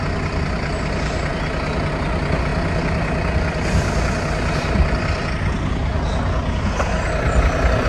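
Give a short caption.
A large engine running steadily.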